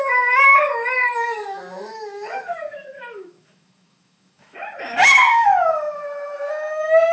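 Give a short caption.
A dog howling: two long howls, each starting high and sliding down into a long wavering note.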